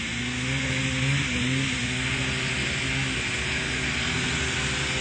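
Snowmobile engine running at low speed, a steady drone that wavers slightly in pitch about a second in.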